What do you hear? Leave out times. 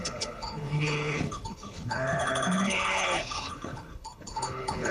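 Sheep bleating several times, with sheep bells clanking among the flock.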